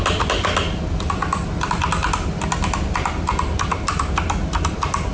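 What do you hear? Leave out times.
Typing on a Royal Kludge RK61 60% mechanical keyboard with brown tactile switches: a quick, uneven run of key clacks.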